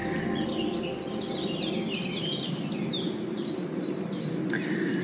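A songbird singing a long, even series of short notes, each sliding down in pitch, about three a second.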